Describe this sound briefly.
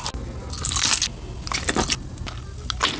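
Close-miked crunching bites and chewing of crispy fried chicken, loud and irregular.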